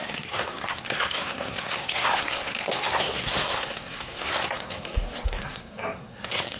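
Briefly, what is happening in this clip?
Disposable plastic glove crinkling and wet pancake batter squishing as a hand mixes kimchi, beef and pancake flour in a plastic container, in irregular crackly bursts.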